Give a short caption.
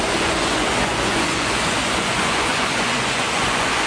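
Traffic on a rain-soaked road: a steady hiss of tyres on wet asphalt.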